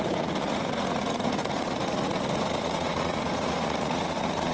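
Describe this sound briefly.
Two small internal-combustion engines of a hybrid drone's power unit running on a test stand.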